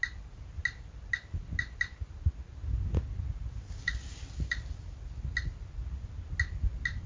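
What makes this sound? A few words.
Geiger counter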